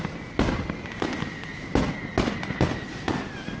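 Fireworks going off: sharp cracks and pops at irregular intervals, about two a second, over a hiss, with a faint steady high whistle underneath.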